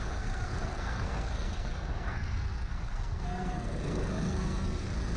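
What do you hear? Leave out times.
Sodikart RX7 rental kart's 270 cc engine running hard on track, its pitch rising and falling repeatedly as the kart accelerates and slows through corners. Heavy low wind rumble sounds on the onboard microphone.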